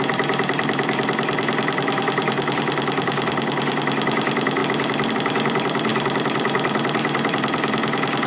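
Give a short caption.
Small model Stirling engine, machined from bar stock and heated by a methylated-spirit burner, running steadily: an even, fast mechanical whir with fine rapid ticking from its moving parts.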